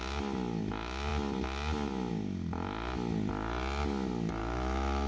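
2011 Honda CBR250R's single-cylinder engine through a Yoshimura R77 carbon full-system exhaust, revved in a series of quick throttle blips on the stand, the pitch climbing and falling back each time. It settles to a steady idle near the end.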